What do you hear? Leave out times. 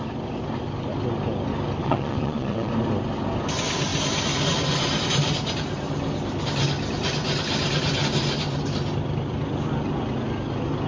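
Wood lathe motor running with a steady hum while a hand-held turning chisel cuts the spinning wooden blank.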